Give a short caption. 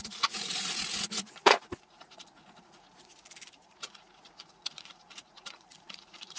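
Clicks and light metallic rattles of small line fittings being handled and threaded by hand into a turbocharger's coolant ports.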